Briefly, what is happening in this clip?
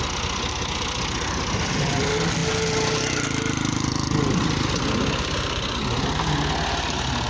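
Farm tractor's diesel engine running steadily at low speed while it tows a heavily loaded trailer of sand, with a fast low knocking beat.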